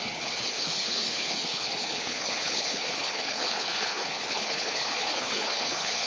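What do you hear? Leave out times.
Keller Vesuv ground-fountain firework.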